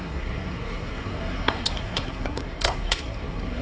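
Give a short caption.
Scattered light clicks and taps of tools and parts being handled while a diesel inline injection pump is taken apart, over a steady low hum.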